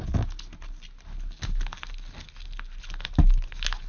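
Thin plastic shrink wrap on a vinyl LP sleeve being peeled back and crinkled by hand, in irregular crackles, with one dull thump against the cardboard jacket about three and a half seconds in.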